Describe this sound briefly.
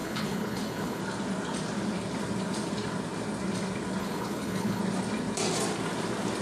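Metal cookware clanking on a gas stove.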